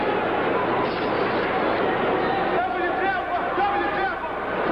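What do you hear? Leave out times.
Arena crowd at a boxing match: a steady hubbub of many voices.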